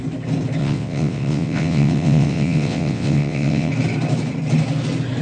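Steady low electric hum from a kitchen appliance motor, with a faint hiss above it.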